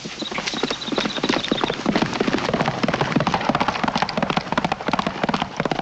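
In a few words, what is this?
horse hooves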